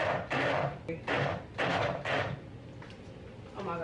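Countertop blender pulsed in short bursts, about two a second, grinding ice and blackberries for a smoothie. The bursts stop about two and a half seconds in.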